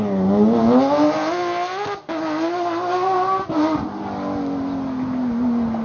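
Porsche 911 rally car's flat-six engine revving hard, its pitch rising and falling as it goes through the gears. The sound breaks off briefly twice, a little past two seconds and nearly four seconds in. After that the engine holds a steadier, slowly falling note.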